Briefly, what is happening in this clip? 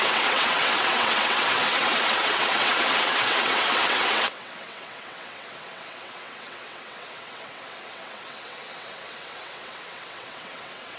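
Mountain river flowing over rocks, with faint insect chirps above it.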